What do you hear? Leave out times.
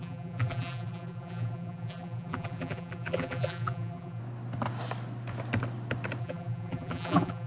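Typing on a computer keyboard: irregular, quick key clicks in short runs, over a steady low hum.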